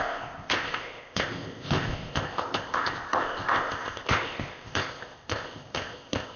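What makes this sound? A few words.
table tennis ball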